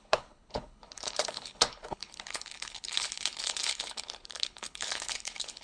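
A few sharp clicks of packaging being handled. Then, from about a second in, steady crinkling and tearing of a plastic foil blind bag being torn open.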